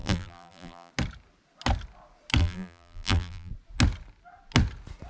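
A steady run of heavy thunking blows, about eight of them, spaced roughly two-thirds of a second apart.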